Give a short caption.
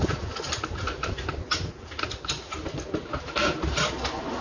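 Small clicks and taps from work on a wall socket: the faceplate, the screwdriver and the wires being handled.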